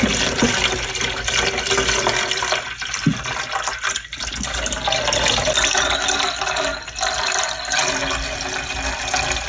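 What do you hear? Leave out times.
Molten candle wax running from a wax melter's ball-valve spout into an aluminium pouring pitcher.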